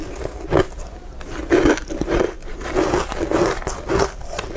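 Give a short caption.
Close-miked crunching and chewing of crushed frozen ice, bite after bite with dense crackling that goes on without pause.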